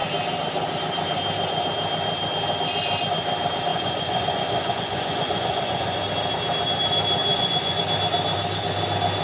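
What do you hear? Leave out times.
Indesit front-loading washing machine running its spin cycle: a steady motor hum with a high whine that rises slowly in pitch as the drum spins up.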